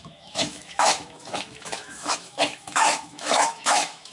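Metal spoon scraping and stirring thick gram-flour batter in a metal bowl, in a run of separate scraping strokes. The strokes are loudest around three to four seconds in. The flour and water are being worked into a smooth batter.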